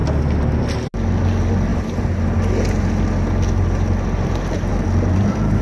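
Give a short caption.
Outboard motor of a following launch running steadily, with wind on the microphone.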